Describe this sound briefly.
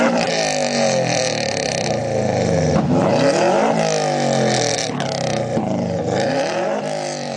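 Car engine revving.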